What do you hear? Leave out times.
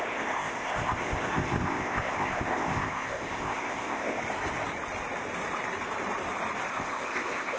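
Waterfall and stream water rushing steadily over rock.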